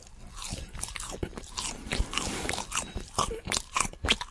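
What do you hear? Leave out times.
Close-miked chewing and loud wet mouth smacking as German quark balls (fried quark dough balls) are bitten and eaten, a dense run of irregular clicks.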